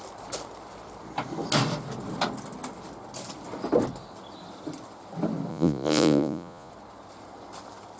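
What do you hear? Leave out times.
A few separate knocks and clunks, door-like in character.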